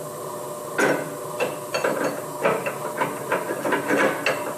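Open-end wrench being worked on the bottom lock nut of a brake-shoe riveting machine's adjuster: a sharp metal clank about a second in, then irregular clinks and knocks of steel on steel as the nut is tightened. A steady machine hum runs underneath.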